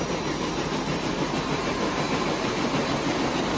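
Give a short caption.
Circular copper-wire braiding machines running, their bobbin carriers circling with a fast, steady clatter.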